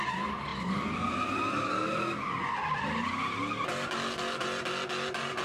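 Tyres squealing without a break as a pickup truck spins donuts, the squeal wavering and dipping in pitch about halfway through. Underneath it the engine revs rise and fall.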